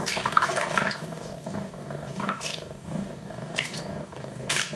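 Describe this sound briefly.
A cat pawing at shallow water in a bathroom sink, making many small, irregular splashes and patters over a steady low hum.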